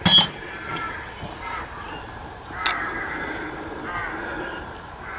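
A single sharp metallic clink about half a second in, a metal tool or engine part knocked or set down on the bench. A much smaller click follows a couple of seconds later.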